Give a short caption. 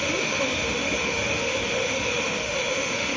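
Glassworking bench torch burning with a steady, even rushing hiss as glass is worked in the flame.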